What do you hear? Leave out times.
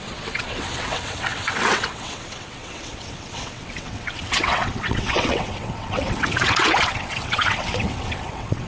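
Shallow muddy water splashing and sloshing as a person wades and gropes through it by hand, in separate bursts about half a dozen times, with quieter sloshing between.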